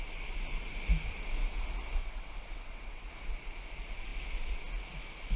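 Whitewater rapids rushing loudly around a stand-up paddleboard, heard from on the board, with a gusty low rumble of wind and spray buffeting the camera microphone.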